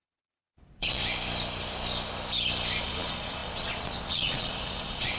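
Birds chirping over a steady outdoor ambience, short high chirps recurring about once a second, cutting in suddenly about a second in after silence.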